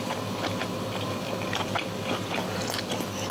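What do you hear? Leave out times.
Close-up eating sounds: biting and chewing, with many small mouth clicks throughout, over a steady low hum.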